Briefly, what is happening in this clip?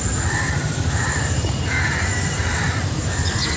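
Outdoor ambience.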